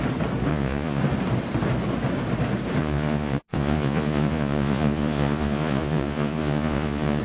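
Zés Pereiras bass drums (bombos), many beaten together in a dense, continuous pounding. The sound drops out for a split second about halfway through, then carries on.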